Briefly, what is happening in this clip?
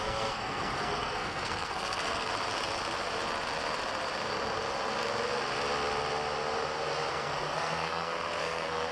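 Small minimoto engine racing, heard onboard: it revs up and eases off again and again.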